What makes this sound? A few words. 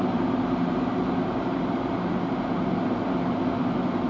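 fire truck engine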